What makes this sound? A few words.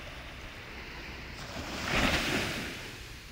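rushing noise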